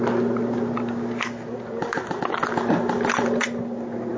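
A few scattered, irregular sharp clicks and snaps over a steady low hum.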